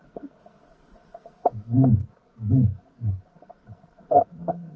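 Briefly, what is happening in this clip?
Muffled underwater sound: short low rumbles.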